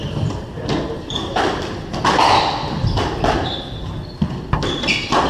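Squash players' shoes squeaking briefly on a wooden court floor, with footsteps and several sharp knocks, the loudest about two and a half seconds in.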